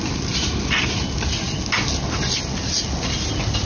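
Open wood fire crackling and sizzling as it burns a whole ram carcass, with a few sharp pops, the loudest about two seconds in, over a steady low rumble.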